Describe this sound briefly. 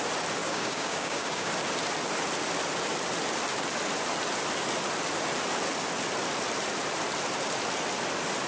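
Steady rain falling: an even, unbroken hiss with no thunder.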